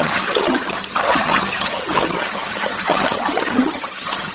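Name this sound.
wading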